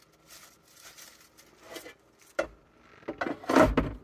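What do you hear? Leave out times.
Soft rustling and small clicks of gloved hands handling breaded fish pieces and setting them in an air fryer basket.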